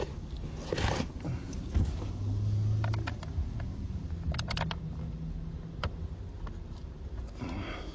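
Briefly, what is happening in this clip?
Hard plastic knocks, clicks and scraping as a replacement blower motor is pushed up and fitted into its HVAC housing under the dash.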